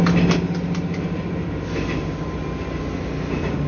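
Running noise of a diesel railcar heard from inside the passenger cabin: a steady rumble and hiss. A few hand claps sound at the start.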